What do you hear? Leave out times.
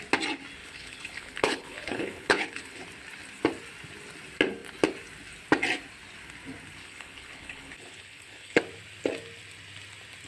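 A metal spoon scrapes and clinks against a stainless steel wok as garlic, onion and ginger sauté in a little oil with a faint sizzle.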